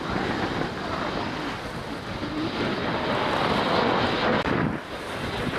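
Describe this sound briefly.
Skis scraping and carving over hard-packed, icy piste snow, with wind rushing over the microphone.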